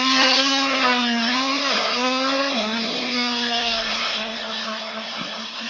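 RC speedboat's motor whining at full throttle through a 'boat burnout', spinning and churning spray. Its pitch wavers a few times early on, then holds steady and fades as the boat runs off across the water.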